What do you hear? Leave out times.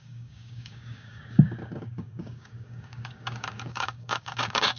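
Velcro on a black nylon pouch being ripped open and pressed shut again and again, in short rasps, together with the rustle of work gloves on the fabric.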